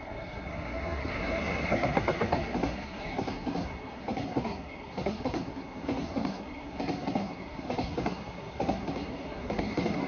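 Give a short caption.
JR Freight EF210 electric locomotive and a long train of container wagons passing at speed.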